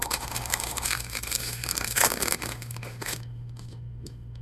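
Foil wrapper of a Panini Absolute Football trading-card pack crinkling and crackling as it is handled and opened, loudest about two seconds in, stopping a little after three seconds. A steady low hum runs underneath.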